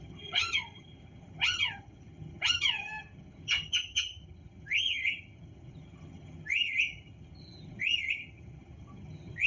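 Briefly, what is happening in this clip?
Alexandrine parrot calling repeatedly.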